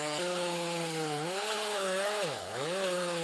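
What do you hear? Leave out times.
Stihl chainsaw bucking a large oak log.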